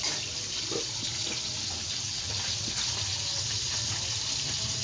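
Steady hissing rush from a wok of cooking oil on an LPG gas stove, with a few light knocks near the start and a sharper one at the very end.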